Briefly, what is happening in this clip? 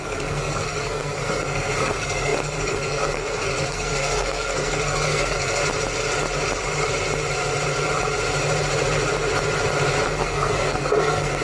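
A train running along the track, a steady mechanical rumble and hum.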